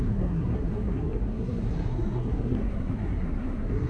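Road noise inside a car cruising on a highway: a loud, steady low drone of tyres and engine.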